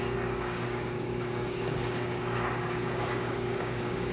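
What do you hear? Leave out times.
A steady low hum with constant tones, and faint scattered ticks over it.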